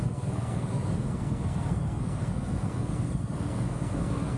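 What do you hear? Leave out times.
Steady wind buffeting the microphone of a camera on a vehicle moving at highway speed, with road and traffic noise underneath.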